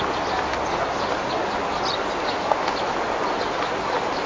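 Outdoor evening ambience: a steady background hum with faint, scattered short high chirps and one brief click past the middle.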